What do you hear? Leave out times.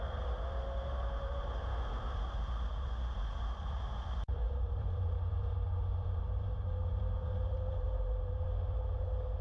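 Cammed, straight-piped LS7 V8 of a C6 Corvette Z06 accelerating hard at highway speed, its note climbing repeatedly as it pulls through the gears, under heavy wind noise on an outside-mounted microphone.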